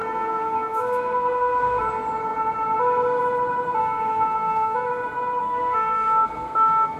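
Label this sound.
siren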